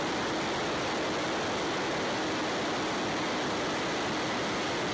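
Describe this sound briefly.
Bixler 3 foam RC plane in flight, heard through its onboard camera.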